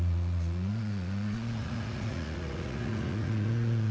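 Jeep Grand Cherokee's engine pulling under load on the trail, its pitch rising about a second in and then holding steady with small wavers as it drives past close by.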